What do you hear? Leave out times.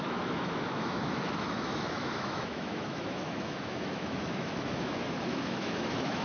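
Storm surf surging against a seawall: a steady rush of breaking waves and spray, with some wind.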